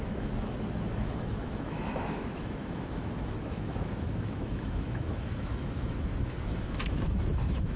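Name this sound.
wind noise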